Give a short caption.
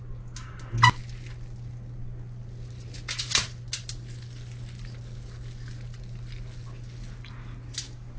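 Aluminium foil crinkling and the crisp toasted sourdough crust of a grilled cheese crackling as the sandwich is handled and pulled apart, in scattered sharp crackles.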